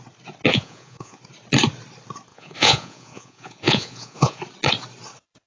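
A pack of 2016 Absolute football trading cards being flipped through by hand. Each card is slid from the front of the stack to the back with a short, sharp snap, about once a second, seven times.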